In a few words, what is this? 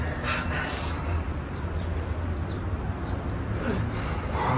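street ambience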